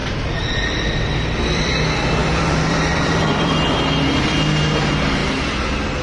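A passing vehicle's engine rumble with a whine, growing louder to a peak about halfway through and then fading.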